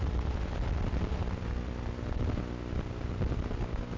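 Micro quadcopter's small brushless motors and propellers in flight, heard through the onboard FPV microphone as a loud, rough, crackling whir with heavy rumble. A faint steady motor pitch comes through around the middle.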